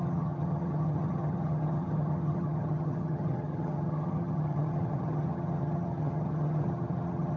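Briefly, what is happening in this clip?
Piper PA-46 Malibu's single engine and propeller running at a steady, unchanging drone in flight, heard from inside the cockpit.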